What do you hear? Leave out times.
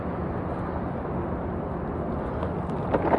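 Steady rushing noise of riding a bicycle.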